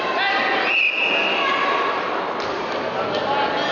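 Voices and chatter echoing in a large sports hall, with a short, high, steady whistle blast about a second in.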